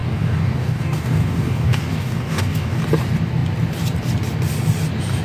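Patterned cardstock being folded and creased along score lines by hand: faint paper rustling with a few small crackles, over a steady low hum.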